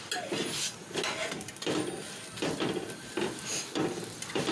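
Stainless-steel tongs and a spatula knocking and scraping against a nonstick tawa as a paratha is pressed and shifted on it: a series of short knocks and scrapes, roughly one every half second to second.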